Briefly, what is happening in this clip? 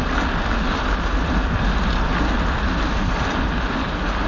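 Wind buffeting the microphone of a moving bicycle, with the tyres rolling on smooth asphalt, a steady rushing noise.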